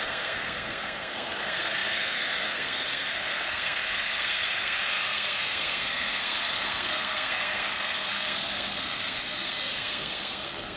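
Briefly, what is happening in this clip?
Airliner engines running as the plane taxis: a loud, steady rushing whine with a held tone underneath, swelling and easing a little.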